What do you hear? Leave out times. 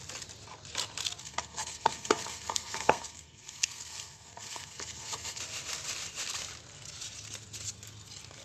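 Dry cement lumps crumbling and crunching in the hand, with grit and small gravelly pieces pattering down onto a wire mesh screen and plastic basket.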